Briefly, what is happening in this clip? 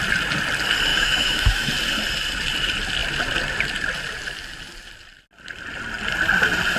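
Underwater ambient noise picked up by a diving camera.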